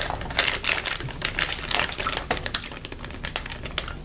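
Plastic snack pouch of Meiji Kaju Gummy crinkling as it is handled: a run of quick, irregular crackles, thickest through the middle.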